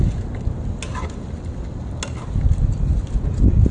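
Metal spoon stirring dried anchovies frying in a nonstick pan, with a few sharp scrapes and clicks of the spoon against the pan about one and two seconds in. A low rumble runs underneath and swells near the end.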